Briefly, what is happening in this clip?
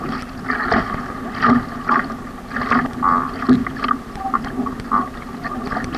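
Ocean ski (surfski) paddling at race pace.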